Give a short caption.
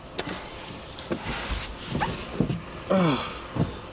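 A van's driver door opened with a loud clack, a person climbing into the driver's seat with rustling and shuffling.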